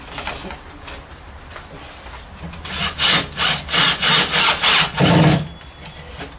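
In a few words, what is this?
cordless drill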